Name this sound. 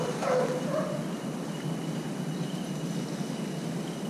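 dog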